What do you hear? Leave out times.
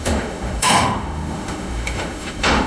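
Stainless steel radial honey extractor being loaded and shut: light knocks of frames and fittings.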